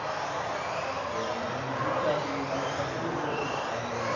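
Several radio-controlled off-road model cars racing, their electric motors whining and gliding up and down in pitch as they speed up and slow down, several at once, echoing in a large hall.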